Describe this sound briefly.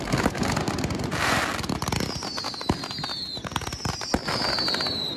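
Fireworks going off: a steady run of sharp bangs with crackling between them.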